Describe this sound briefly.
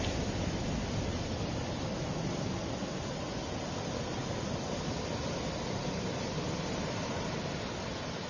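Surf breaking over rocks and onto a sandy beach, a steady, loud rush of waves.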